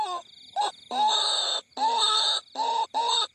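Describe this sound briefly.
White-breasted waterhen calling.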